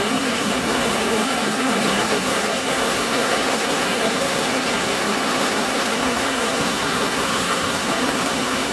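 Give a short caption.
Twelve-needle embroidery machine running steadily, stitching an outline around the whole design through cork fabric.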